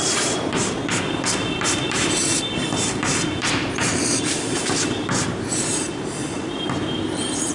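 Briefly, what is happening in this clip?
Chalk writing on a blackboard: scratchy strokes broken by irregular sharp taps as the letters and plus signs are drawn.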